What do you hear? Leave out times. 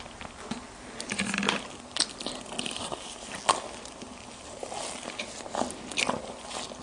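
Close-miked eating of soft sponge snack cakes: biting and chewing, with many irregular sharp mouth clicks.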